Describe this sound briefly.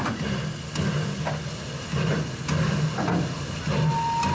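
J15 steam locomotive standing in steam.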